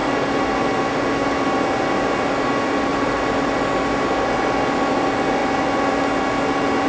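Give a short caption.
Steady mechanical hum with several constant tones from a powered-up Mazak CNC lathe standing idle, not cutting.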